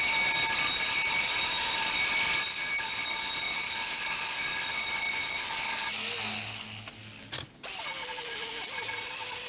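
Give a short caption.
Corded electric angle grinder grinding the rusty center hole of a steel disc wheel, cleaning the bore so the wheel will fit the hub.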